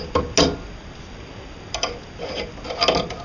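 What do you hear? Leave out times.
Sharp metal clicks and taps of needle-nose pliers on a stainless steel rod clamped in a vise.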